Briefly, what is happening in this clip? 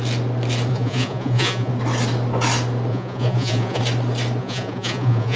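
Chef's knife (Wüsthof Grand Prix II 8-inch cook's knife) scraping garlic cloves and gritty kosher salt across a cutting board, working them into a paste.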